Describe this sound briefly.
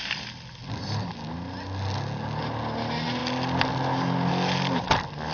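Jet ski engine running under way, its pitch rising and falling over and over as the throttle and load change across the waves, with wind and spray noise. Several sharp slaps cut through it.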